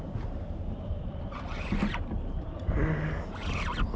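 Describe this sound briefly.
Penn Slammer spinning reel being cranked to bring in a hooked fish.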